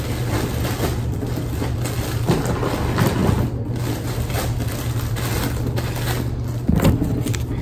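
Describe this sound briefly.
Crinkling and rustling of candy wrappers and bags being handled.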